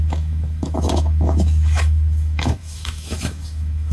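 Trading cards being handled, flipped over and laid down on a pile: a scatter of soft slaps and rustles of card stock. A low steady hum runs underneath and stops about two and a half seconds in.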